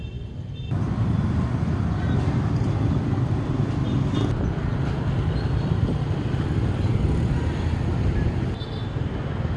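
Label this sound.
rooster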